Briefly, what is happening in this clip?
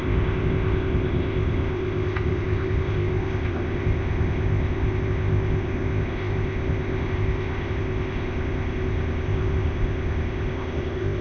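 Combine harvester's diesel engine running steadily, heard from inside the cab, with a constant hum.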